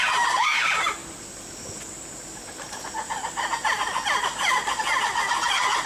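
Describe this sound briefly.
Black-and-white ruffed lemurs calling in a loud chorus of rapid, pulsing cackles.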